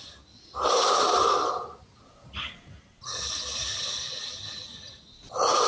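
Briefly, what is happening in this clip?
A person breathing long and deep through the mouth through the small opening between the thumbs held to the lips. Four cycles.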